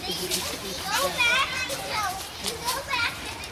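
Young children playing, their voices rising and falling in high, wavering calls and chatter, loudest about a second in and again near the end, over a steady low background rumble.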